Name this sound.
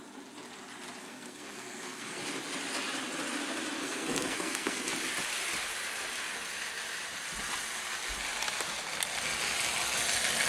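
model train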